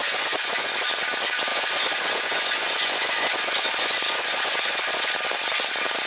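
MIG welding arc with 1.0 mm wire at 20 volts, making a steady, dense crackle and hiss while laying a vertical fillet weld on steel plate. Just before the end it gives way to a duller, lower noise.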